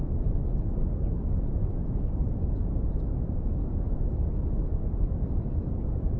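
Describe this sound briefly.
Steady, deep rumbling noise that stays even, with no pitch, tune or separate events.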